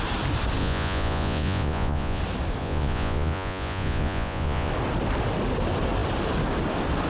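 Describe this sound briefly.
Whitewater rapids at high flow (about 1600 cfs) in a muddy, flooded river, rushing loudly and steadily right around a packraft.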